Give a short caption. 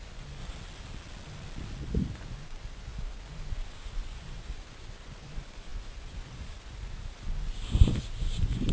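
Wind buffeting the camera microphone.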